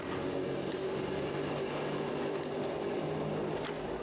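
A steady mechanical hum with a few sharp clicks about a second apart.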